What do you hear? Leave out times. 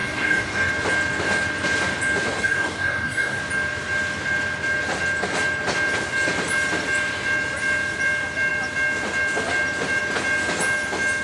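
Freight cars of a passing train rolling by.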